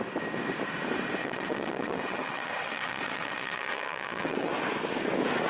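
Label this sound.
jet engine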